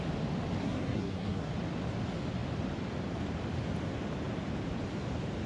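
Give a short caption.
Ocean surf breaking and washing up the beach as a steady rush of noise, with wind on the microphone.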